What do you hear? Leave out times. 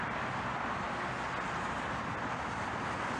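Steady roar of traffic noise, even in loudness throughout.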